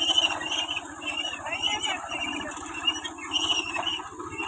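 Tractor engine running steadily with a fast, even low pulse as it pulls a groundnut seed drill through tilled soil, with repeated high-pitched squeals over it.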